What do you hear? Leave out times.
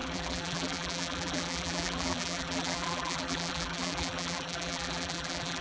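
Water pouring over a low concrete river weir into the pool below: a steady, unbroken rush of falling water.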